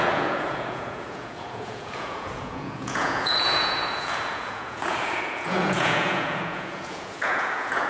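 Table tennis ball clicking off the bats and the table during a rally, several sharp hits at uneven intervals, each ringing on in the echo of a large gym hall.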